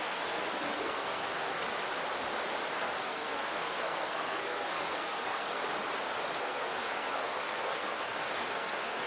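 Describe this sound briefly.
River current flowing fast and rippling below, a steady even rush of water.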